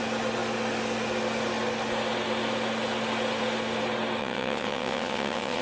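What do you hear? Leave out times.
A kitchen appliance's fan motor running with a loud, steady hum and a low electrical buzz that does not change.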